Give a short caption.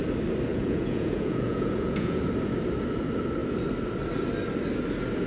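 New York City subway trains in a station.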